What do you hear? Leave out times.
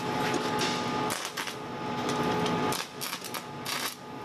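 Stick (shielded metal arc) welding: the arc between the electrode and the steel workpiece crackles and sputters steadily, dropping out briefly a few times before it picks back up.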